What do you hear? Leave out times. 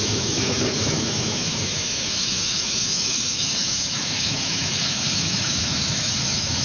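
Narrow-gauge steam locomotive with steam hissing loudly.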